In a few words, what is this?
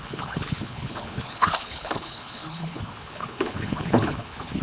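boat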